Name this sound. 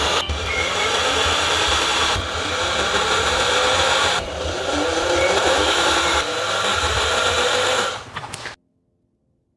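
drill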